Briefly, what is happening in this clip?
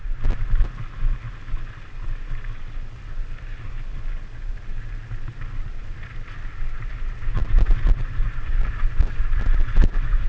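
Mountain bike rolling over rocky dirt singletrack: a steady rumble of wind on the microphone, with scattered knocks and clatter as the tyres and bike hit rocks and bumps.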